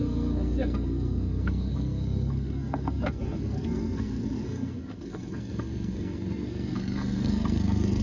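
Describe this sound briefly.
Road traffic.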